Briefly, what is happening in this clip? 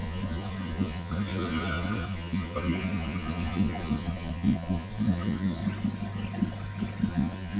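Hot air rework station blowing a faint steady rush of air, with a constant electrical hum underneath.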